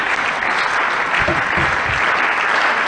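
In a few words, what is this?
applause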